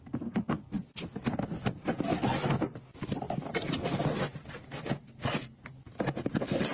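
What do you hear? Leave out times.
Hands handling and setting down small plastic items: a game controller placed on a shelf, a white organizer box fitted together, and paper tea sachets packed into clear plastic drawers. It is a steady string of light taps, clicks and rustles.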